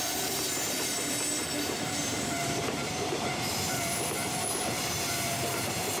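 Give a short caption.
Freight train hauled by an EF81 electric locomotive passing close by.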